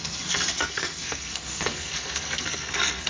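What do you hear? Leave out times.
Slotted steel spatula stirring and scraping in a black frying pan, with frequent irregular clanks against the metal, over onion masala and ginger-garlic paste sizzling in hot oil.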